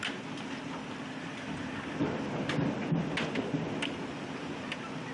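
Heavy rain and hail falling in a steady hiss, with sharp, irregular ticks of hailstones striking a hard surface close by; the loudest ticks come a little over three seconds in. A low rumble swells near the middle.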